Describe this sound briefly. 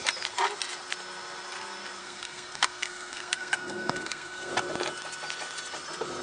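Scattered small clicks and snaps of plastic clips and metal frame parts as an LED TV's bezel is pried apart by hand. Pigeons coo faintly in the background.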